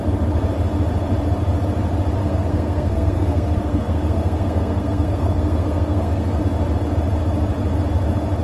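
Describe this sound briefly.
Siemens washing machine in its intermediate spin after the first rinse: drum and motor running at a steady speed, a constant low hum with a thin high whine over it.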